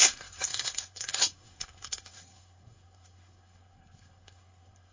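Trading-card pack wrapper crinkling and tearing open for about a second and a half, followed by faint light clicks.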